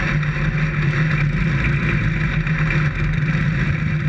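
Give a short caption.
Dirt-track race car engine running at speed, heard loud from a camera mounted inside the car. The drone holds a fairly steady pitch with only small changes throughout, with no sharp revving.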